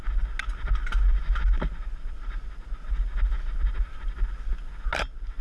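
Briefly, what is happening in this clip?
Bike riding over a dirt trail: wind buffeting the microphone with a low rumble, tyre and chassis rattle, and scattered clicks and knocks.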